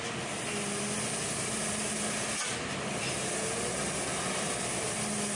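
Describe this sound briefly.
Hino 500 dump truck's diesel engine running low and steady as the fully loaded truck creeps down a steep grade.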